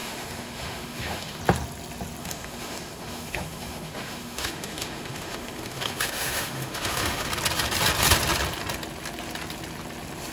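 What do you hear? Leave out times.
Tomato meat sauce sizzling in a frying pan as spaghetti is tossed and stirred through it with tongs and a wooden spatula.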